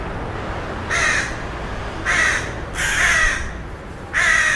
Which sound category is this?
Soundscapes > Nature